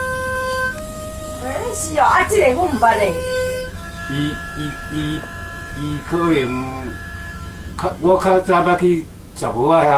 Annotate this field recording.
While hiking at Dankeng Mountain, Taichung I heard an Erhu sound from one of the pavillions. Three friends were talking in native Taiwanese language. One of them was practicing erhu. I sat down for ten minutes to rest during this difficult hike and I recorded his play and their chat. I found out they were talking about a friend who used to hike together with the erhu player. The player immediately quit playing when I took a picture. He must have been too shy as he is still learning to master the instrument. Recorded at Touke Mountain, Dakeng, Taichung, Taiwan with my Tascam DR-40, Click following link to find more field recordings: